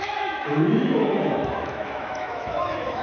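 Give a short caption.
Basketball dribbled and bouncing on a hardwood gym floor, mixed with players' and spectators' voices calling out, all echoing in a large gymnasium.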